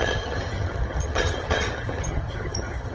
Tourist buying cookies, bells on the kiosk and passing tram
Tourist (Tomas the Canadian guy) buying cookies, bells on the kiosk while the tourist eating his cookies and sound of a tram passing nearby. (jaak sova)